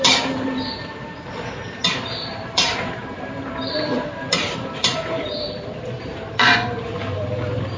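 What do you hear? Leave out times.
Metal spatula stirring vegetables in an aluminium wok, clinking and scraping against the pan in irregular strikes.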